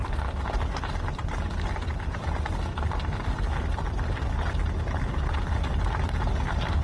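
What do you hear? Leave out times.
Car driving slowly, a steady low rumble of engine and tyres heard from inside the cabin.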